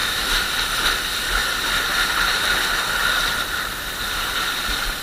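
Steady rush of water and wind as a windsurf board sails across choppy water.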